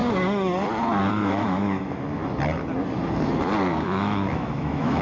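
Motocross bike engines revving hard, several at once, the pitch climbing and dropping over and over as the bikes race around the dirt track and over the jumps.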